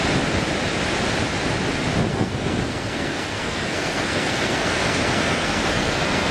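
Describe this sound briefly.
Steady, loud rush of Horseshoe Falls at Niagara, a very large waterfall pouring into the churning river below, with wind buffeting the microphone.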